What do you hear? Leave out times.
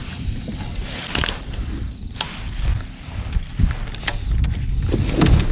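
Handling sounds from a fishing kayak.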